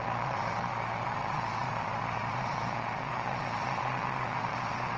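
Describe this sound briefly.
A diesel engine, most likely the bulldozer's, running steadily as a loud drone with a low hum.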